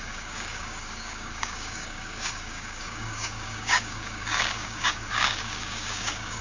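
A machete chopping and hacking at a tall dry stalk: irregular sharp knocks, faint at first and louder from about three and a half seconds in. A steady high insect buzz runs underneath.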